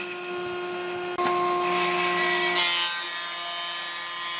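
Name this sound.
wood planer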